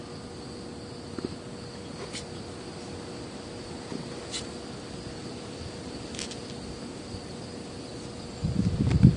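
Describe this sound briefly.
Steady high-pitched chirring of crickets, with a few faint sharp clicks as tarot cards are laid down on a blanket.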